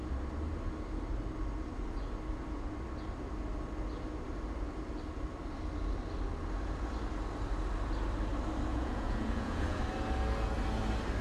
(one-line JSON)
{"title": "Main train station, Maribor, Slovenia - maribor2012 landmark: cona a", "date": "2012-06-19 13:06:00", "latitude": "46.56", "longitude": "15.66", "altitude": "271", "timezone": "Europe/Ljubljana"}